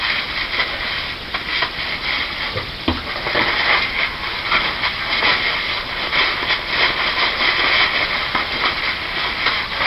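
Soft brushing and scraping with scattered light taps as a brush dusts powder over the top of a loaf of soap in a wooden mold, over a steady hiss.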